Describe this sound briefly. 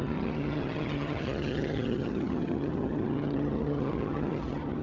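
Sand rail engine running hard, its pitch rising and falling again and again as the throttle changes over the dunes, over a continuous rushing noise.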